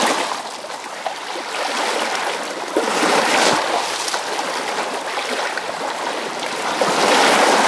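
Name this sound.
ocean waves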